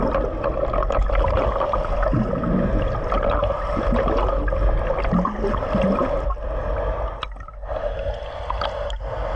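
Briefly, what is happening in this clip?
Sea water sloshing and gurgling around a camera held at and just below the surface in shallow surf, heard muffled with a steady hum underneath.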